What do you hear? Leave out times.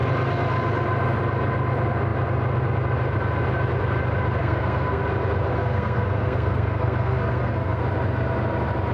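A train running past steadily, with a strong, steady low engine hum and rolling rail noise that holds at much the same level.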